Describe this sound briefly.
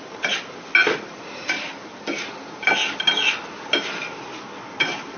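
Metal fork stirring a dry flour and panko breadcrumb coating in a bowl.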